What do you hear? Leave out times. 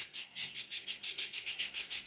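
Budgerigar chicks calling in the nest.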